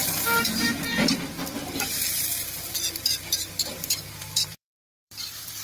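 Metal-on-metal taps and knocks of an axe head crushing whole spices against an iron hammer head, over a steady low engine drone. Near the end, after a brief dropout, oil sizzles quietly in a wok.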